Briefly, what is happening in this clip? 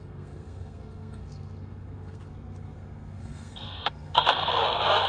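Scanner radio picking up railroad radio traffic.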